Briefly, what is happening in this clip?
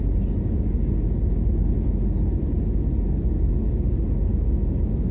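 Airbus A321neo cabin noise during climb-out, heard at a window seat over the wing: a steady, deep rumble of the jet engines and airflow, with no breaks or changes.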